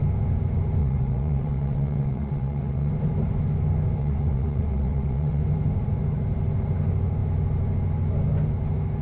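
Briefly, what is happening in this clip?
Passenger train running steadily, heard inside the driver's cab: a constant low engine drone and running rumble with a few steady hum tones.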